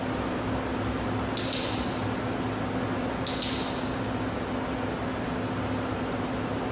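Steady ventilation hum with a constant low drone. Two brief pairs of sharp metallic clicks come about one and a half seconds in and again about three and a half seconds in.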